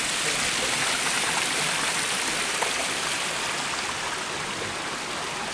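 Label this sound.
stream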